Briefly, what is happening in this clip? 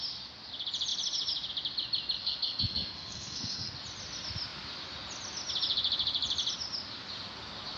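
A songbird singing over and over: each phrase is a high note that slurs downward.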